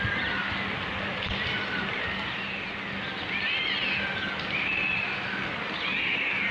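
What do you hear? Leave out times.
Newborn puppies whimpering faintly: many short, high cries that rise and fall in pitch, one after another, the cries of cold, wet pups. A steady low hum runs underneath.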